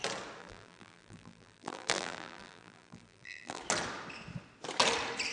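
Squash rally: the ball struck hard by rackets and hitting the court walls, sharp echoing knocks about every second, with a short shoe squeak on the court floor near the middle.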